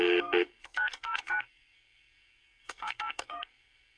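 Telephone keypad dialing tones: a steady tone of about half a second, then two quick runs of short beeps, about four in each run, some two seconds apart.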